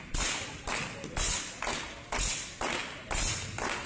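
Spectators clapping in a steady rhythm with a drum-like thump on the beat, a strong stroke about once a second and a lighter one between, each ringing on in the sports hall.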